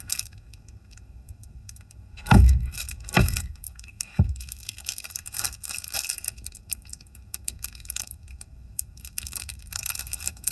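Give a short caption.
Paper or plastic packaging crinkling and tearing, with several sharp knocks on a wooden counter.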